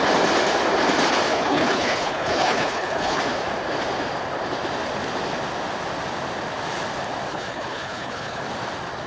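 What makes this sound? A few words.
train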